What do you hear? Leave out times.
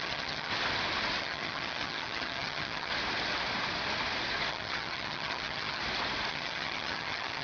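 Hail mixed with rain falling steadily, a dense even patter on a wet paved driveway and gravel, with a few separate faint ticks of stones.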